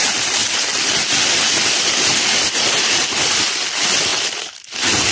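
Red metallic foil gift wrap crinkling steadily as hands crush and pull at it. The crinkling pauses briefly near the end, then comes back once.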